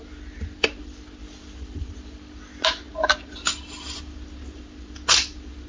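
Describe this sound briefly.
Metal parts of a Bosch GBH 8-45 D rotary hammer's tool holder assembly clicking and clinking as they are handled and fitted together by hand. The clicks are sharp and spread out.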